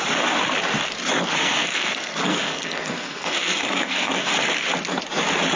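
Loose broken limecrete rubble and pebble-like aggregate crunching and rattling in irregular handfuls as it is scooped out by hand around a buried drain pipe.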